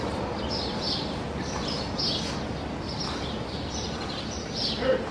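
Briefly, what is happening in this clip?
Reining horse loping on soft dirt arena footing.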